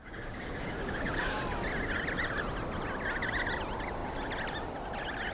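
Outdoor ambience of a penguin colony: many overlapping, warbling calls over a steady rush of wind, fading in from silence at the start.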